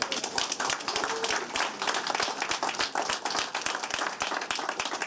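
A small crowd clapping in applause: many dense, overlapping hand claps at the end of a speech, thinning out just after.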